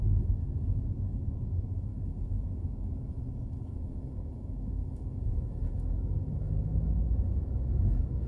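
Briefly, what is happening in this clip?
Steady low rumble of a car driving on wet pavement, heard from inside the cabin: engine and road noise.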